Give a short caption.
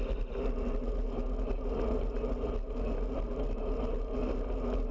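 Steady wind rush on the microphone of a road bike ridden at speed, mixed with the hum of tyres on asphalt; it dips briefly a couple of times.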